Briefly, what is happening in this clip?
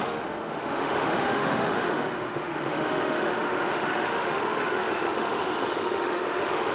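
The turbocharged English Electric V12 diesel engine of a Class 37 locomotive opening up and working hard.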